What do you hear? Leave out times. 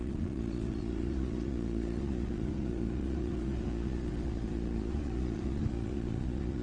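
Quad bike (ATV) engine running as it is ridden along a rough, rocky dirt track.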